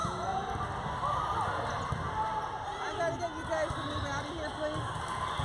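Many voices of players and spectators echoing in a large gym, with a volleyball thumping on the hardwood floor several times.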